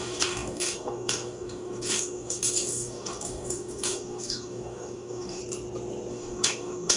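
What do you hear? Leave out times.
Irregular close-up crackles and clicks of a cooked shrimp's shell being peeled off by hand, mixed with wet mouth sounds of eating.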